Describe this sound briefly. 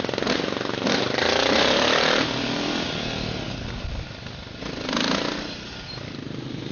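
Sport ATV engine running while riding, revving up in several rising pulls.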